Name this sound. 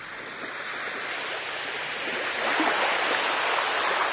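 noise swell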